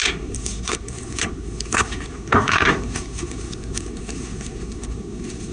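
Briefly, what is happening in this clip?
Small plastic containers and foam beads clicking and rattling against a glass baking dish in scattered bursts.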